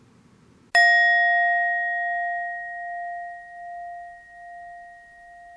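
A single struck bell, about half a second in, ringing out with a clear tone that fades slowly with a gentle wavering.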